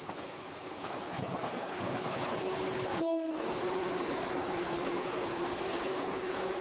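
Shinano Railway 115 series electric train running past at speed with loud wheel-on-rail noise, rising as it approaches. Its horn sounds a long steady note that drops in pitch as the train goes by, a warning given for a tunnel nearby.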